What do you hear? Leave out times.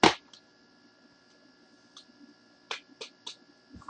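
Hands handling trading cards and their packaging.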